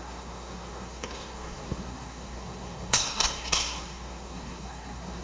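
Three sharp clinks in quick succession, a bowl knocking against hard kitchenware, just past the middle over a faint steady hum.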